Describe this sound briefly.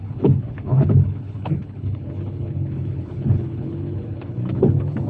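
A car driving on a wet road in the rain, heard from inside: a steady low road rumble with irregular sharp knocks and taps.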